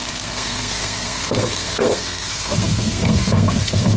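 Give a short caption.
Halved cherry tomatoes and garlic in white wine sizzling in a nonstick frying pan on a gas hob.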